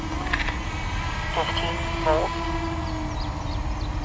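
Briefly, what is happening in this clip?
Quadcopter's electric motors and propellers buzzing overhead on a 4S battery. The pitch swings up and down with the throttle as the pilot tries to hold altitude.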